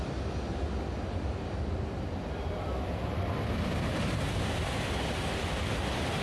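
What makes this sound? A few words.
bullet train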